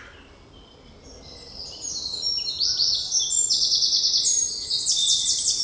Mont-Saint-Guibert, Belgique - In the woods
Recording of the birds singing in the forest, on a spring sunday morning. It's not exactly a forest but a small wood in a quite big city, so there's a lot of distant noises : trains, cars, planes. I listed, with french name and english name (perhaps others, but not sure to recognize everybody) :
Fauvette à tête noire - Eurasian Blackcap
Rouge-gorge - Common robin
Merle noir - Common blackbird
Pigeon ramier - Common Wood Pigeon
Mésange bleue - Eurasian Blue Tit
Mésange charbonnière - Great Tit
Corneille noire - Carrion Crow
Pic vert - European Green Woodpecker
Choucas des tours - Western Jackdaw